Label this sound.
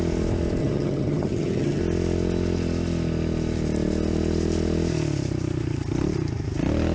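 dirt bike engine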